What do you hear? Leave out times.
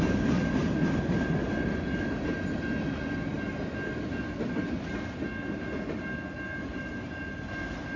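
Freight train cars, autoracks and a centerbeam flatcar, rolling past at speed with wheels clacking over the rail joints.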